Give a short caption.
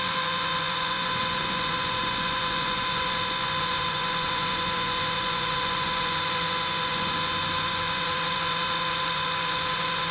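Electric RC helicopter, a T-Rex 450 clone, spooling up and flying, heard from on board.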